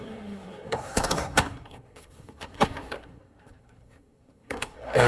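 A miter saw's blade winding down after a cut, then a few sharp clicks and knocks as the saw and workpiece are handled. Near the end the motor starts, its whine rising quickly in pitch as the blade spins up.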